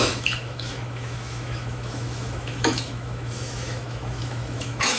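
Metal chopsticks and spoons clinking against bowls during a meal: a few sharp clicks, the loudest near the end, over a steady low hum.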